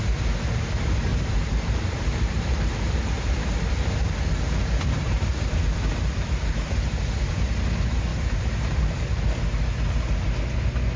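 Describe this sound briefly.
Safari vehicle's engine running steadily with low rumble, heard from inside the cabin as it drives through floodwater, with water spraying against the body and windscreen.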